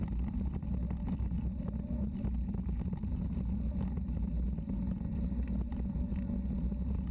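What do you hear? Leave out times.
Steady, heavy wind rumble on a bike-mounted camera's microphone while riding a mountain bike over a rocky dirt trail, with constant small rattles and knocks from the bike on the stones.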